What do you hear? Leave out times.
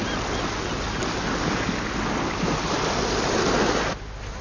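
Waves washing on a shore as a steady rush of surf, with a few faint bird calls.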